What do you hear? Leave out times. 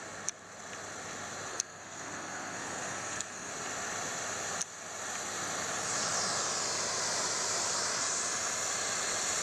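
Ground fountain firework spraying sparks with a rushing hiss.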